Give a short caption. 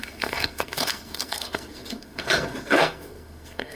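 Stiff clear plastic packaging crinkling and clicking as a small diecast car is worked out of it: a string of short crackles.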